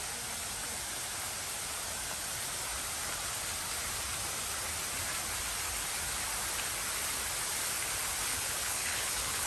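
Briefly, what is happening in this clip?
Fountain water jets splashing into a basin.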